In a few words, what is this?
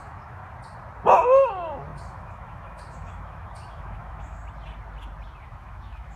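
dog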